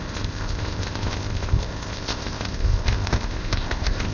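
Brompton folding bike rolling along a gravel trail: a steady crackle of many small clicks from the tyres on loose gravel, over a low wind rumble on the microphone.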